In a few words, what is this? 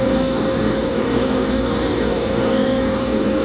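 electrical hum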